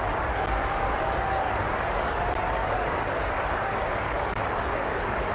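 Audience applauding steadily, with faint voices mixed into the clapping.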